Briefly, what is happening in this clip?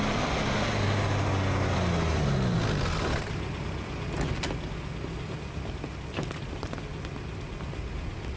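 Police van engine running as the van drives in.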